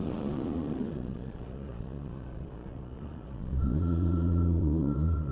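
Container reach stacker's diesel engine running, its note rising and getting louder about three and a half seconds in, with a thin high whine coming and going from then on.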